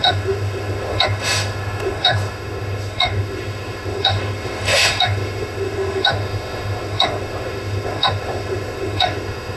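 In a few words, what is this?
clock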